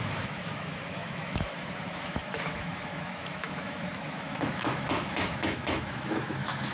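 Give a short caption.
Wooden mallet striking a chisel to chop out waste wood from a dado in a wooden slab.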